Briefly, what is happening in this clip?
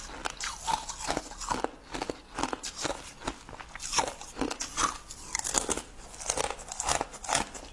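Freezer frost being bitten and chewed, close-miked.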